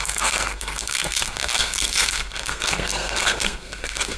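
Plastic wrapper of a Kinder Milk Slice crinkling and tearing as it is pulled open by hand, a dense irregular run of sharp crackles.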